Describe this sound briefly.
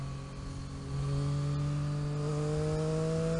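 Motorcycle engine accelerating hard through the gears: the note climbs.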